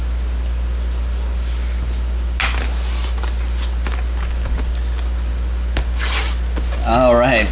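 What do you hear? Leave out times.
Clear plastic shrink wrap being torn and crinkled off a sealed trading-card box, in scattered crackles.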